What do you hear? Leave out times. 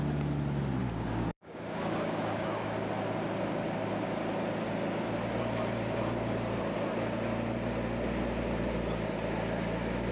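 Supercar engines: revs rise and fall a few times.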